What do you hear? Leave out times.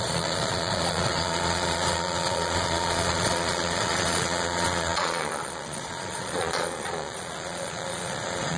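Heavy construction machinery running.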